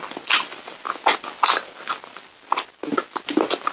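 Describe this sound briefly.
Close-miked eating with the fingers.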